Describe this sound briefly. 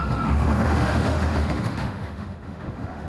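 Vekoma junior roller coaster train rumbling along its steel track.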